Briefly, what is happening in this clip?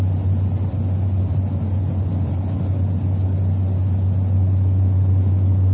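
Small turboprop aircraft's engine and propeller at takeoff power.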